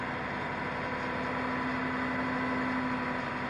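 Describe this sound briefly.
Hydraulic crane's diesel engine running, heard from the operator's cab.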